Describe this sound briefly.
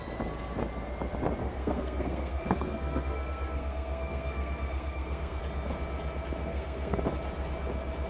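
Inside the cab of an EMD SD40-2 diesel locomotive under way.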